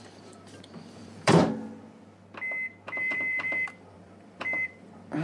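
Microwave oven door shut with one sharp, loud knock, followed by the control panel's short high beeps as buttons are pressed: one beep, a quick run of several, then one more.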